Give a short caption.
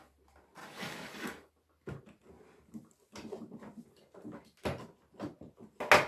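Plastic clicks, knocks and scraping as the dust and water tank of a Samsung VW9000 wet & dry vacuum is worked free of the body and lifted out.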